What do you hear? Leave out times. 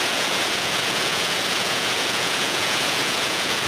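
Steady rushing of a rocky river, with water pouring over a small cascade between boulders.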